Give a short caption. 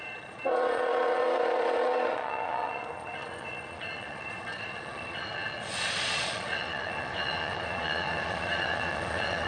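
Freight locomotive's multi-chime air horn sounding three blasts over the steady noise of a passing freight train.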